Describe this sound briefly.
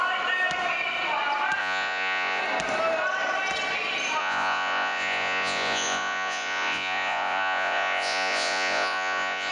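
Basketball being dribbled and bounced on a hardwood court during live play in a large indoor hall, under players' shouts and crowd voices.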